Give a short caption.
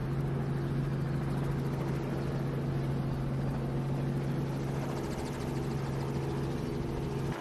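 Helicopter running in flight: a loud rushing noise of rotor and wind that swells and fades a few times.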